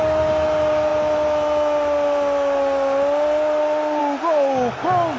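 A Portuguese-language TV football commentator's goal call: 'gol' held as one long, steady shouted note for about four and a half seconds. Short shouted calls that rise and fall in pitch follow near the end.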